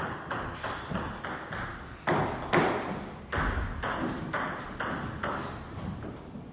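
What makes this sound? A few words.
table tennis ball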